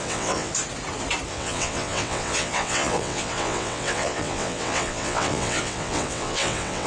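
Close-up eating sounds: chewing and lip-smacking with irregular wet clicks, and fingers mixing rice on a steel plate, with one sharper click about two-thirds of the way through.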